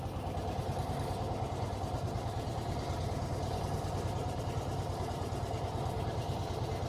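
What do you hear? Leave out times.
A boat's engine running steadily, an even low hum with a few higher tones held through.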